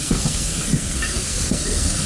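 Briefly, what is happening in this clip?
Steam train running past with a steady rumble and a run of sharp clicks as its wheels cross rail joints.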